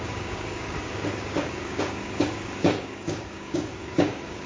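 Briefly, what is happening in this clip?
Steady low rumble of machinery.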